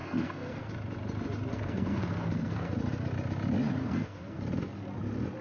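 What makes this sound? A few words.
motorcycle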